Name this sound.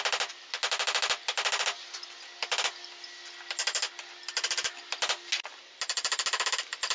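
hammer on anvil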